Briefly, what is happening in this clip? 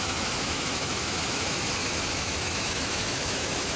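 Waterfall cascade pouring steadily.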